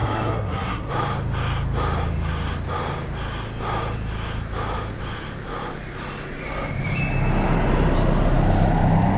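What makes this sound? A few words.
breathing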